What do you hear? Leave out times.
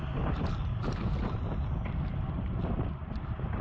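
Wind buffeting the microphone of a bike-mounted action camera at racing speed: a loud, steady low rush with occasional small clicks.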